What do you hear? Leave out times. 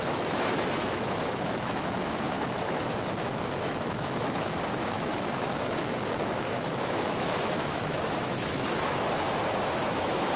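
Steady rushing noise of a helicopter in flight, heard from inside the cabin: engine and airflow blended into an even hiss with no distinct rotor beat.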